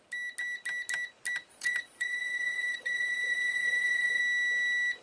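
Klein MM600 multimeter's continuity beeper giving a run of short, broken beeps as the test probes make and lose contact on a wire, then a steady high beep for about three seconds, broken only once, as contact holds: the wire has continuity.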